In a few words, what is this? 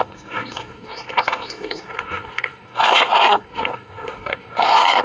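toy car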